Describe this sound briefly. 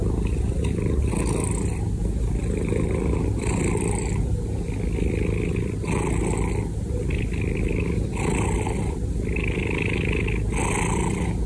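Domestic cat purring loudly and continuously while being scratched on the head.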